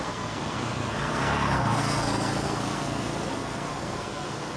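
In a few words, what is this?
motor vehicle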